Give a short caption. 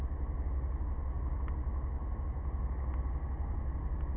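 Ram van's engine idling, a steady low rumble heard from inside the cab, with a few faint irregular ticks over it.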